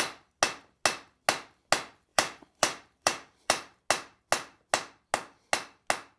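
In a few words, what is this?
blacksmith hammer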